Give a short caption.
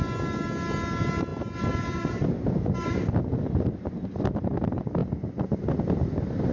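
Steady engine and road noise inside a moving bus.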